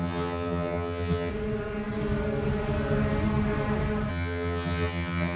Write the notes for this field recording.
Temple festival parade, A variety of traditional performances, Binaural recordings, Zoom H6+ Soundman OKM II